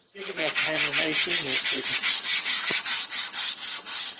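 Hand sanding of an MDF subwoofer enclosure's side seam, rapid back-and-forth strokes at about four to five a second, smoothing the joint flush. A wavering tone runs underneath for the first couple of seconds, and there is a single sharp click midway.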